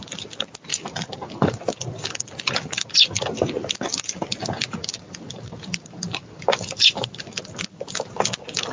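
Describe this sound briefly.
Eurasian tree sparrows pecking and cracking seed on a wooden feeder close to the microphone: a constant patter of small taps and cracks, with a few louder sharp ones.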